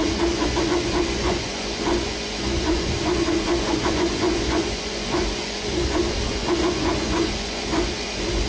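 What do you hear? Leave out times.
Creality Ender 3 V3 KE 3D printer printing.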